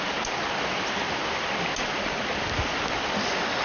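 Steady outdoor background hiss, an even rushing like distant running water, with two brief sharp clicks, one about half a second in and one about two seconds in.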